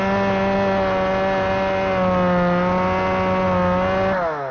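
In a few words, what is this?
chainsaw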